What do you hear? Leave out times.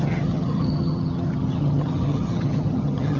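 A steady low engine hum that keeps a constant pitch and slowly grows fainter.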